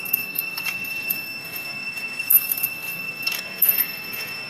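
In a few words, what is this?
swing set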